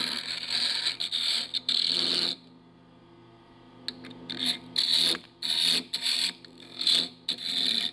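Carbide scraper cutting a spinning ash blank on a wood lathe: a steady cutting noise for about three seconds, then a short pause and a series of brief, separate cuts as the tool is touched to the wood again and again.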